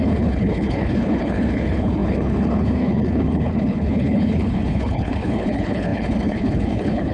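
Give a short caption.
SOKÓŁ 1000 (CWS M111) heavy motorcycle's V-twin engine running.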